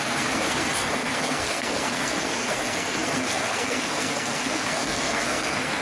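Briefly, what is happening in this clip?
Steady rushing of flowing water, like a small stream.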